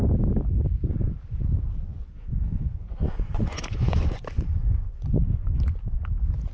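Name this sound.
footsteps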